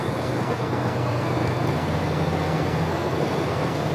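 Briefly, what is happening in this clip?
Steady in-flight drone of aircraft engines and rushing air.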